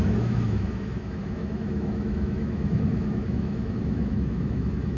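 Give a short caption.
Roush Mustang's engine idling steadily, heard from beside the parked car, with its note swelling briefly a few times. The car has just been started after sitting three months without being run.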